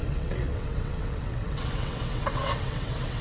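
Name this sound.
frying food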